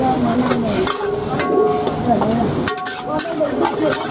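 Metal ladle stirring and scraping fried rice and diced vegetables around a steel wok, with scattered clatters, while the food sizzles. Voices talk over it.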